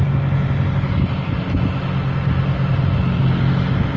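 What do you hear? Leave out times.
Engine of a mobile boat hoist (travel lift) running steadily with a sailboat in its slings: a constant low hum with a few brief knocks.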